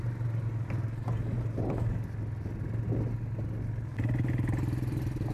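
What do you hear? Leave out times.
ATV engine idling with a quick, even pulse.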